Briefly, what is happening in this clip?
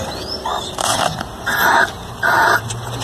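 Chickens clucking in a string of short calls, with small birds chirping faintly at times.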